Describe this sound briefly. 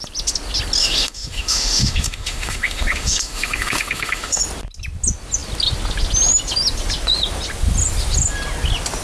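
Thrush nightingale and marsh warbler singing from scrub: many quick, varied high notes, whistles and short rattling trills throughout. Wind rumbles on the microphone underneath.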